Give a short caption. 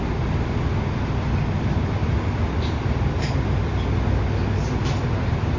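Steady low rumble inside the passenger saloon of a Class 165 Networker Turbo diesel multiple unit.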